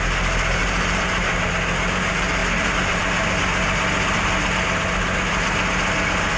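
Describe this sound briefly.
The engine of a heavy vehicle running steadily, heard from inside its cab as it drives slowly through floodwater.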